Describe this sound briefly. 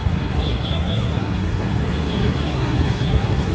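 Hero Splendor motorcycle being ridden along a road, its small single-cylinder engine running through an aftermarket open air filter, with steady road traffic noise around it.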